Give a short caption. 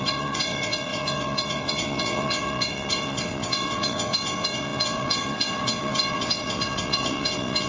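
An NJ Transit Arrow III electric multiple-unit train running.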